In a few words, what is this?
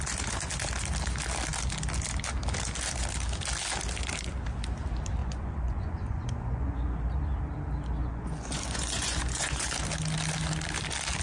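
plastic packaging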